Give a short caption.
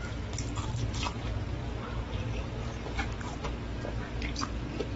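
Close-up chewing of a mouthful of rice and fried chicken, with scattered small wet mouth clicks and crunches.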